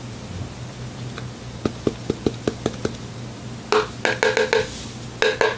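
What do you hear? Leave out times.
Slime packed with fake plastic snow being squeezed and pressed by hand, crunching and crinkling.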